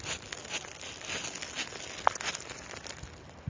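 Close crackling and crinkling noise, a dense run of small clicks over a high hiss, typical of hands rubbing on the recording phone's microphone. A brief thin tone sounds once about halfway through.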